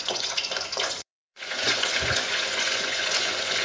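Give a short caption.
Prawns sizzling in hot oil in a pot, being fried to half-cook, with light clicks of wooden chopsticks turning them.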